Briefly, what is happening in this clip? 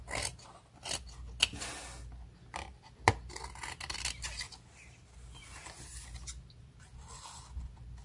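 Scissors cutting cardstock, trimming around card pieces: faint runs of short snips with pauses between them.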